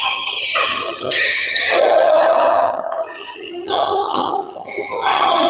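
Badminton doubles rally: repeated sharp racket hits on the shuttlecock, mixed with short high squeaks of court shoes on the floor, with voices in the background.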